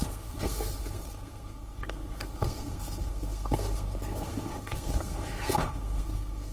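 Cardboard gift box handled in the hands: scattered light rustles and taps as it is turned over, with a sharp knock about five and a half seconds in.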